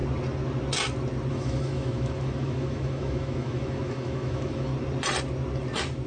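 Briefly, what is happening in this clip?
Wire-feed welder striking brief arcs on a car's floor pan.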